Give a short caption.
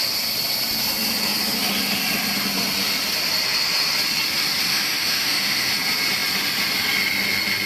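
Large vertical band saw running and sawing through dry logs.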